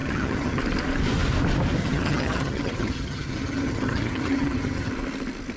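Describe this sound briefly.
2021 Giant Trance X 29 full-suspension mountain bike descending a dirt trail.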